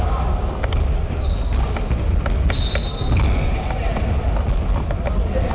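Gymnasium ambience: voices and calls echoing in a large hall over a heavy low rumble on the microphone, with scattered sharp knocks.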